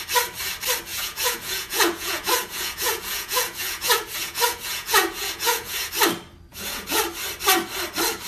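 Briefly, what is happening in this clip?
Wooden frame saw (bow saw) cutting through a small block of wood held in a clamp, in a steady rhythm of back-and-forth strokes.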